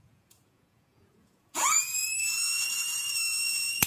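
Homemade self-excited boost inverter whining as its oscillator starts up: about two seconds in a tone sweeps quickly up into a steady high-pitched whine with overtones, which cuts off abruptly at the end.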